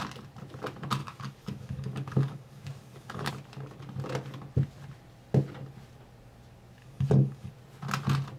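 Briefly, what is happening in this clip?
Rex Cube twisty puzzle being turned by hand: quick, irregular runs of plastic clicking and clacking as its corners are twisted, broken by short pauses.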